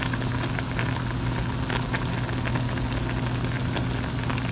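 Bell peppers and onions simmering in a skillet with brats, with small scattered pops and crackles over a steady low hum.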